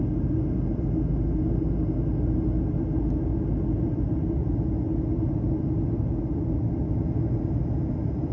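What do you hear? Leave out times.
Steady cabin noise inside a Boeing 737-800 airliner on approach: an even rush of airflow over the fuselage blended with the drone of its CFM56-7B turbofan engines, holding constant without change.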